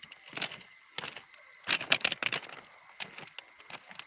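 Footsteps on the gravel ballast of a railway track, a step about every half second, with a denser, louder run of crunching scuffs about two seconds in.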